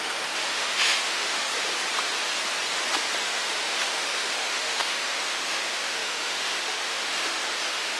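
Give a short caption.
Steady, even hiss of rainforest ambience, with a few short crackles of footsteps on dry leaf litter.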